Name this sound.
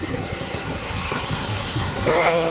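sheep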